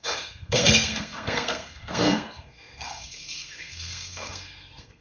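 Water running from a tap in irregular splashing bursts, then more steadily, with dishes clinking.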